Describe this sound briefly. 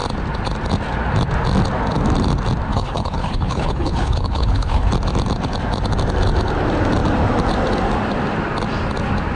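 Wind rushing over the microphone and tyre and road noise from a moving road bike: a steady low rumble with a scatter of small high ticks and rattles.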